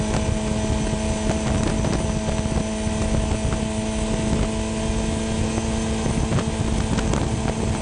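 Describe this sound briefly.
VW Funcup race car engine heard from on board, held at a steady high pitch under load with road and wind rumble underneath.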